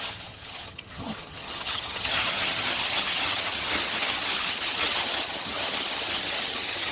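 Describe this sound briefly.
Dry fallen leaves rustling and crackling as schipperke puppies run and wrestle through them.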